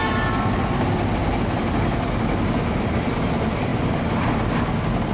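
Engine of a small tugboat running steadily under load as it tows a barge.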